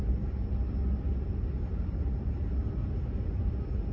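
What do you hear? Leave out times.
Steady low background rumble with a faint high-pitched whine running through it, with no distinct event.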